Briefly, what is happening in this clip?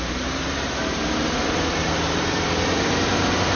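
Subaru Impreza G4 2.0i's 2.0-litre flat-four (boxer) engine heard at the tailpipe: idling steadily.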